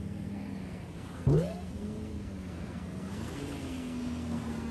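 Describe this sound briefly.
Watercraft engine running over open water, its hum wavering slightly in pitch, with water splashing and wind on the microphone.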